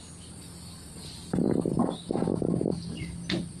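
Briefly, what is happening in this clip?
Steady high-pitched insect drone.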